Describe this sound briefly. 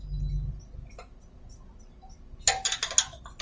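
Wrench clicking on the carburettor mounting nuts of a small petrol generator as they are unscrewed: a few faint clicks.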